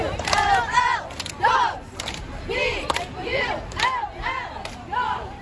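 A group of cheerleaders shouting a cheer together in rising-and-falling calls, with sharp hand claps between the calls.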